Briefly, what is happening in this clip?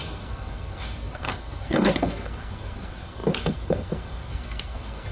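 Old heater blower motor and its rusty squirrel-cage fan being handled on a metal mounting plate: scattered clanks, clicks and scrapes of metal parts.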